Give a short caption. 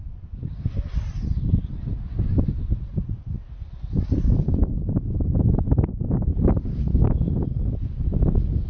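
Wind buffeting the camera's microphone: a loud, low, gusty noise that rises and falls throughout.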